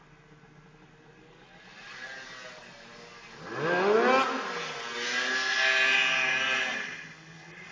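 Snowmobile engine revving in powder. It is faint at first and builds, sweeps sharply up in pitch about three and a half seconds in, stays loud for a few seconds, then fades away near the end.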